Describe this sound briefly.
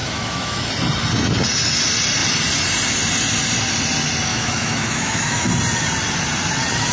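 Steady machinery noise from a sugar mill's hydraulic truck-tipping platform as it lowers an unloaded cane truck back to level, with a faint, slowly wavering whine.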